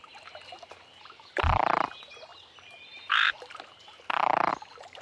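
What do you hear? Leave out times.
Animal calls: about a dozen short, loud calls at irregular intervals, over a fainter background of similar calls.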